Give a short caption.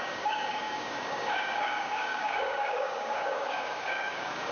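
Dog whining and yipping in long, high, drawn-out whines that come again and again, over background chatter.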